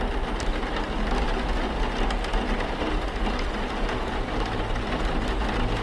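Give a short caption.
Steady rain pattering on window glass, with a low steady rumble underneath.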